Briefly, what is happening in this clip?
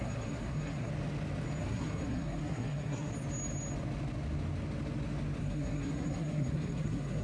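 Cars and pickup trucks rolling slowly past with their engines running: a steady low engine rumble.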